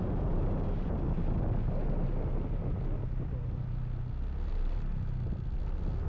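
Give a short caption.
Motorcycle engine running while the bike rides along.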